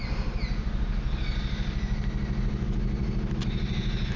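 A steady low hum of a running motor, with a fast, even flutter to it.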